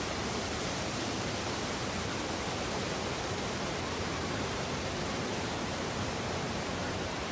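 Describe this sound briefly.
Steady rushing of a high waterfall's falling water, an even hiss that does not change.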